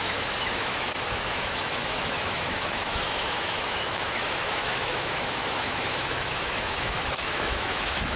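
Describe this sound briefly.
Steady hiss of high water running through a pond dam.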